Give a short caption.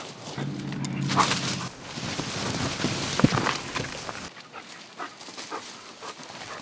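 A search-and-rescue dog pushing through tall grass and brush.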